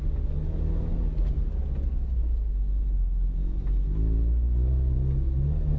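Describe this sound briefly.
Off-road 4x4's engine running under throttle, its pitch rising and falling as the revs change.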